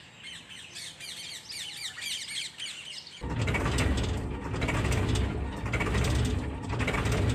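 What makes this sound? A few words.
machine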